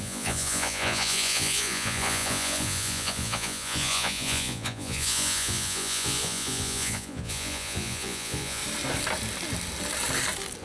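Steak sizzling and crackling in oil on a hot square griddle plate, with a few light clicks of a metal spatula and meat fork against the plate. The sizzle eases off near the end.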